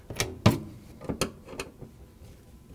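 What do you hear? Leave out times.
Hand Phillips screwdriver backing screws out of a refrigerator's plastic shelf track, with scattered irregular clicks and knocks of metal and plastic, a few of them sharp.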